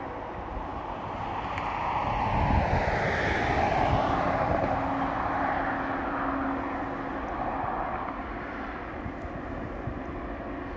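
A car drives past on the road. Its tyre and engine noise swells to a peak about two and a half to three and a half seconds in, then fades as it drives away.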